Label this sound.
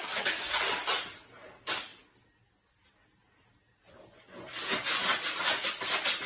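cat litter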